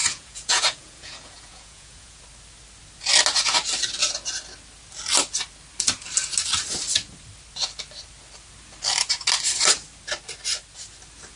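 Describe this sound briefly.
Small scissors snipping through cardstock in four short runs of cuts with quiet pauses between, cutting small squares out of the corners of a scored paper box template.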